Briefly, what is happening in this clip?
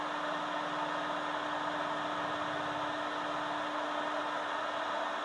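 CNC wood router's electric spindle finishing its spin-up.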